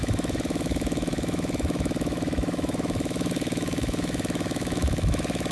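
Engine of a radio-controlled scale Boeing F4B biplane idling steadily on the ground, with a few low thumps near the end.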